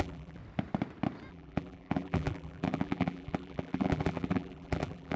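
Aerial fireworks shells bursting in quick, overlapping succession: a loud, irregular run of sharp bangs, several a second, each trailing off in an echo.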